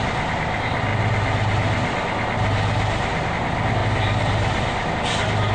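Detroit Diesel 6V71 two-stroke V6 diesel of a 1980 Grumman Flxible 870 transit bus idling steadily, its low drone swelling and fading about once a second. A short hiss comes about four and a half seconds in.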